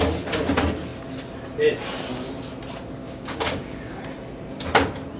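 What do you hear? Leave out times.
Plastic bag rustling and short knocks as bass are tipped from a bag into a plastic weigh basket on a scale.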